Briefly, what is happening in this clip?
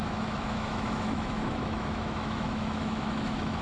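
Kirovets K-700 tractor's turbocharged diesel engine, fitted with a new turbocharger, running steadily and loud as the tractor drives along. A faint, steady high whistle sits above the engine sound.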